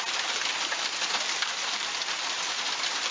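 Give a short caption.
Hail and rain hitting a car, a dense steady patter of small sharp impacts.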